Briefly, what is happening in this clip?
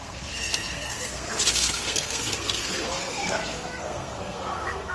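Children's voices calling and chattering in the background.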